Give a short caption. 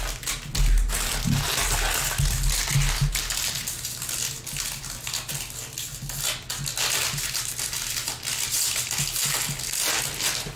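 Foil wrappers of sealed trading-card packs crinkling and rustling as stacks of packs are picked up and moved by hand; the crackling comes and goes.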